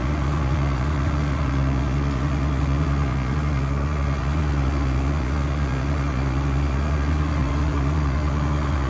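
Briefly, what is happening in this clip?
Ford TW-5 tractor's six-cylinder turbo diesel engine running at a steady speed as the tractor drives, heard from inside the closed cab, with a constant low hum.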